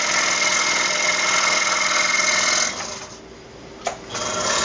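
Scroll saw running at about five-eighths speed, its fine blade cutting a straight line through 3/8-inch plywood with a steady rapid buzz. About three seconds in the cutting noise drops to a quieter run, a single sharp click follows a second later, and the louder saw noise returns near the end.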